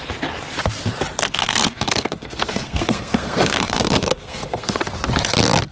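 Sheets of cardboard being handled and laid down: irregular scraping, flapping and crinkling noises, loudest about one and a half seconds in, again around three and a half seconds in and near the end.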